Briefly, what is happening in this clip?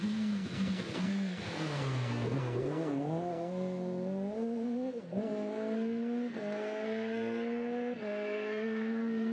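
Rally car engine revving hard at full throttle.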